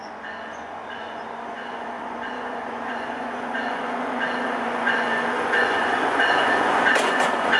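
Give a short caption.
NJ Transit diesel-hauled commuter train approaching and passing close by.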